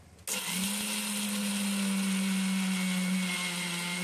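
Electric mixer grinder switching on about half a second in, spinning up and running at a steady high-speed hum as its stainless steel jar grinds grated coconut, roasted gram and green chilli dry, without water.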